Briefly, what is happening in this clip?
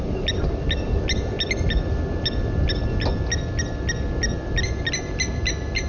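Blacksmith lapwings calling.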